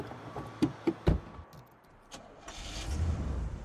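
A few sharp clicks and knocks, then a car engine starting and running briefly near the end.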